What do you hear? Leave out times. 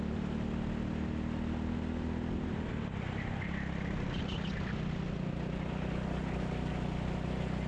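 Racing kart engine running hard through a lap, heard onboard.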